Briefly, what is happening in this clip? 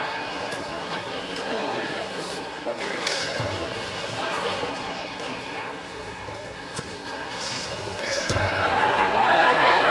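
Coaches and spectators shouting over the dull thuds of kicks and punches landing in a full-contact karate bout.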